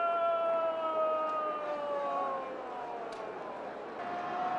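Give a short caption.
A man's long, drawn-out chanted call in the sumo ring, the traditional sung announcement of a wrestler's name.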